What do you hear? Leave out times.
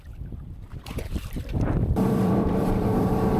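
Bass boat's outboard motor running at speed across open water.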